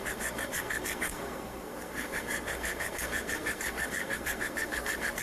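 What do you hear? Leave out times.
Small hand file scraping back and forth on a TV remote control's coiled battery spring contact, filing it clean of corrosion so it will carry power. The sound is faint, quick fine strokes in runs broken by short pauses.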